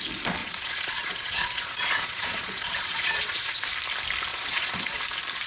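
Coconut oil sizzling in a small cast iron pan with scattered sharp crackles, as mustard seeds, coconut slivers, curry leaves and dried red chillies fry for a Kerala-style tempering.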